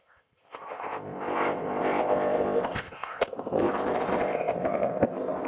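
Skateboard wheels rolling over pavement. The rolling builds up about half a second in, and a few sharp clacks come around the middle as the board crosses a small gap in the pavement.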